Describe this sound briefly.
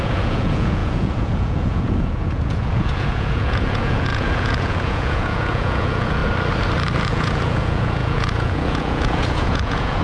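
Wind buffeting the camera's microphone over a motorbike engine running at cruising speed, a steady low rumble.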